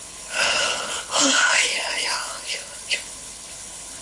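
A woman whispering a few breathy words for about two seconds, starting about half a second in. Two faint clicks follow near the three-second mark.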